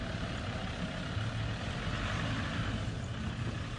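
A motor vehicle's engine running with a steady low drone under even road and street noise.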